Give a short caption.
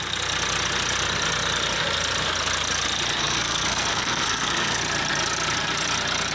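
Massey Ferguson 1035 DI tractor's three-cylinder diesel engine running steadily under load as it pulls a disc harrow through dry soil.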